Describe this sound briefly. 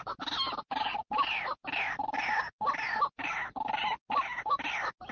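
White-breasted waterhen calls: a loud, rapid run of harsh repeated 'ruak-ruak' croaks, broken by many short gaps.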